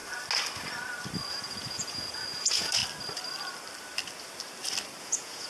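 Sharp, irregular clicks and taps at a plastic-bottle seed feeder as tits peck at the sunflower seeds and hop on and off the plastic and wire perch. Two of the clicks come close together about halfway through, and these are the loudest.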